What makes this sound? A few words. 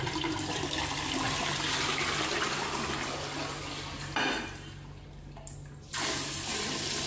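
toilet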